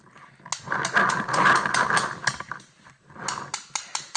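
Rustling and crunching of dry leaves, twigs and brush as a paintball player pushes through woodland undergrowth, in two long swells with scattered snaps and steps.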